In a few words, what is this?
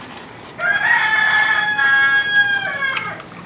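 rooster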